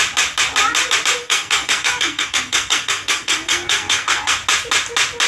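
Rapid, even clapping at about six strikes a second, keeping the beat for a barong dance, with a child's voice singing a wavering tune along with it.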